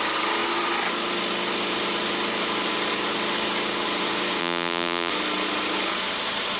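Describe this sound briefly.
Electric power drill driving a toolpost drill spindle, a blue carbide end mill milling a 316 stainless steel bar: a steady motor whine with cutting noise.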